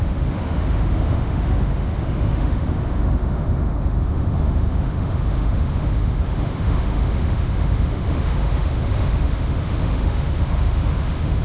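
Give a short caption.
Steady rush of wind and water on a moving boat, with wind buffeting the microphone.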